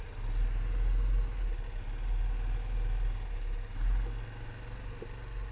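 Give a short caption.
Yamaha ATV engine running steadily as the quad rides over a rough dirt trail, under a continuous heavy low rumble.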